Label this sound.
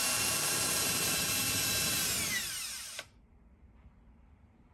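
power drill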